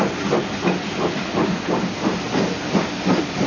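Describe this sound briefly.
Steam locomotive working.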